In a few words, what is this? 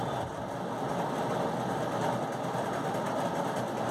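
machine noise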